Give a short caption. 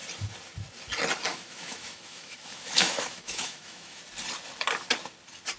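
Plastic packaging and folded fabric rustling and crinkling in irregular bursts as a green screen is handled and pulled out of its bag.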